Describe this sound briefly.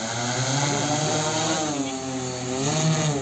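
Multi-rotor agricultural spraying drone's propellers and motors buzzing in flight.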